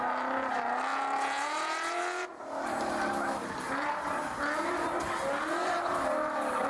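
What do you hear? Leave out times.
Ford Mustang drift car's engine revving up and down again and again as it holds a slide.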